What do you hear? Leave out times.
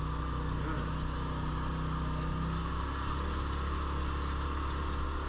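Turbocharged Polaris RZR side-by-side engine running steadily under way, its low hum shifting a little in pitch now and then as the throttle changes.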